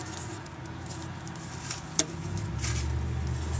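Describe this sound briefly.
Sharp metallic clinks and clacks, scattered and irregular, from tools and metal parts being handled during the strut job, over a low rumble.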